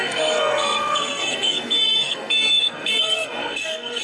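Car horns honking over and over in short repeated blasts from a slow celebratory caravan of cars and motorcycles, with people's voices shouting over the traffic.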